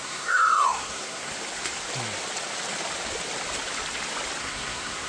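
Waterfall rushing steadily into a jungle pool, with one short falling whistle about half a second in.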